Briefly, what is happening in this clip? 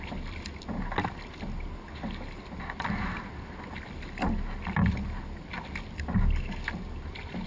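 Kayak paddle strokes in calm water: splashes and drips as the blades dip and lift.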